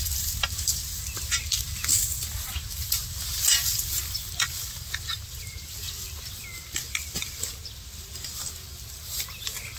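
Scattered clicks and knocks from a hammer and metal stakes being handled in nylon netting, the sharpest about three and a half seconds in, over a steady low rumble. A few faint bird calls come in near the middle.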